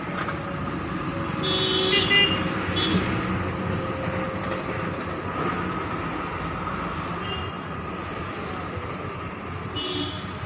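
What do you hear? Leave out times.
Road traffic noise with vehicle horns tooting.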